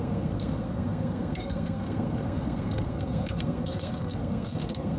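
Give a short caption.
Small metal screws and hardware jingling and clicking in plastic parts bins as a hand picks through them.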